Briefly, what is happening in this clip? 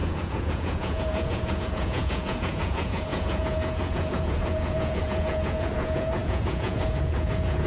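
Metre-gauge steam train running, heard from an open carriage: steady rumble and rushing noise with a fast run of wheel clicks on the rails.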